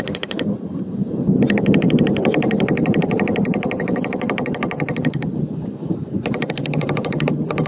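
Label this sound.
cordless drill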